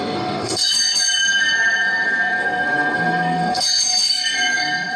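A single bell rung by pulling a cord, struck twice about three seconds apart, each stroke ringing on with several clear tones that slowly die away.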